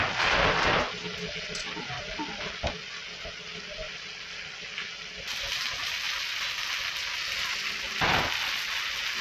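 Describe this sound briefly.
Steady hiss.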